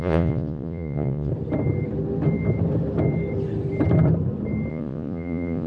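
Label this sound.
reversing alarm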